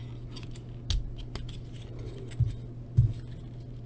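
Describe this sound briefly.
Small hard plastic clicks and rattles from a Transformers Cyberverse Dinobot Slug action figure being handled and transformed. A few sharper clicks come from its tight joints being forced into place.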